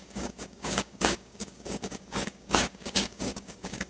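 A deck of tarot cards shuffled by hand: faint, irregular soft clicks and slaps of the cards, several a second.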